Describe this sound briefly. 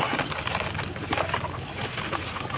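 Dry sand-cement balls crumbling in a tub: gritty crunching and crackling with sharp snaps.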